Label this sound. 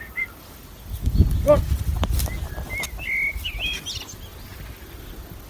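chicken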